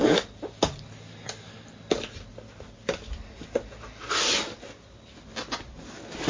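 A cardboard shipping box being cut open and unpacked: a blade slitting the packing tape, with light knocks and handling noises. About halfway through there is a longer scraping rasp as the flaps are pulled open.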